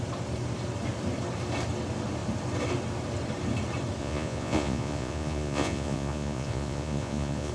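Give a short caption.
Samsung front-loading washing machine tumbling a single towel in water: a steady motor hum with water sloshing in the drum and scattered soft knocks.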